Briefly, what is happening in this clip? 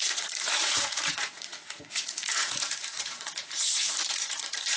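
Foil trading-card pack wrappers being torn open and crinkled by hand: a run of irregular crackling rustles and small clicks.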